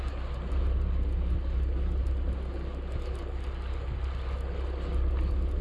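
Steady low rumble of the boat's motor and wind buffeting the microphone while line is cranked in on a conventional saltwater reel, with faint scattered clicks.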